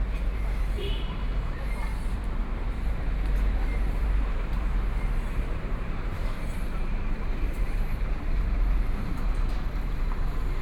Quxi Road, Huangpu District - on the road
Walking on the road, Follow the footsteps, Traffic Sound, Students voice conversation, Pulling a small suitcase voice, Binaural recording, Zoom H6+ Soundman OKM II